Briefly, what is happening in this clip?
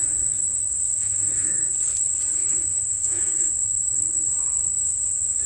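Steady high-pitched insect chorus, one unbroken shrill note.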